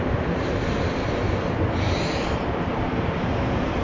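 Low, steady outdoor background noise with three soft breaths close to the microphone.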